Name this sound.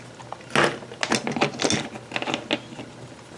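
mallet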